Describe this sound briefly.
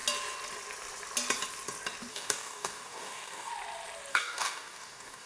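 Sliced red onions sizzling in hot oil and ghee in an Instant Pot's stainless steel inner pot, stirred with a spatula that scrapes and clicks against the pot now and then.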